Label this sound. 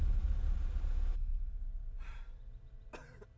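cough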